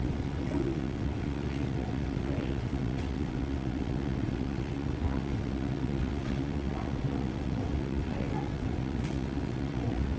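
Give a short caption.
Steady low background rumble, like a ventilation fan or building hum.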